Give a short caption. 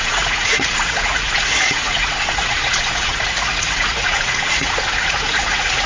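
Stream water trickling steadily over rocks.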